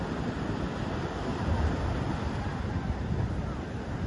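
Ocean surf breaking and washing up the shore in a steady rush, with wind buffeting the microphone.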